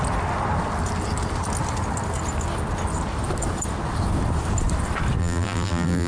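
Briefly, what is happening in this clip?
Footsteps on a dirt path and a dog leash jingling over a steady outdoor background noise.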